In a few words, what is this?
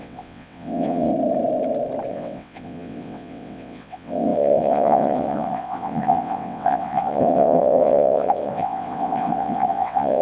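underwater noise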